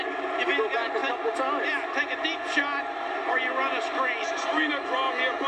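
Television sports commentary: men talking continuously, heard through a TV's speaker and sounding thin with little bass.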